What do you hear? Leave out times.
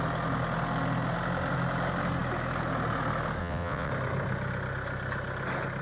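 Kubota M6040 SU tractor's diesel engine running steadily as the tractor drives through brush.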